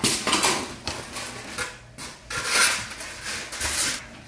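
Flat-pack furniture panels and styrofoam packing being handled and shifted: irregular scraping, rustling and light knocks, with a short lull around two seconds in.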